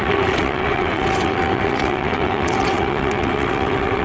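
Steady distant vehicle rumble with a faint humming tone, easing off slightly.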